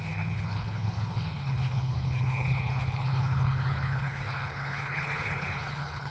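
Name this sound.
mechanical hum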